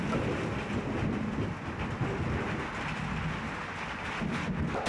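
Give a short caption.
Thunderstorm: steady rain with thunder rumbling.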